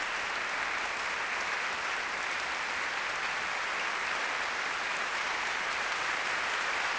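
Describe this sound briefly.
Steady, sustained applause from a concert hall audience.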